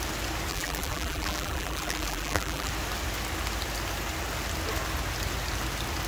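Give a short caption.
Steady rain falling on foliage and leaf litter: an even hiss with scattered faint drop ticks.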